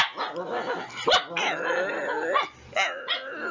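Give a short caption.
Shih Tzu barking in play.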